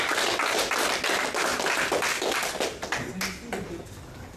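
A small group applauding with hand claps, dense at first, then thinning out and dying away about three seconds in.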